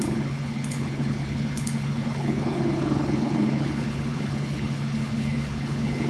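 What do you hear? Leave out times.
Domestic cat purring loudly as it is stroked, its purr swelling and fading with each breath over the steady hum of a noisy computer fan.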